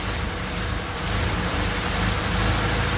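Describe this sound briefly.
Honda D16Y8 1.6-litre four-cylinder engine idling steadily.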